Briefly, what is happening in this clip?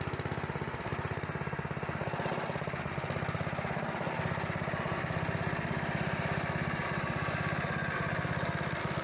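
Small air-cooled engine of an Allis-Chalmers B-1 garden tractor running steadily, with no change in speed.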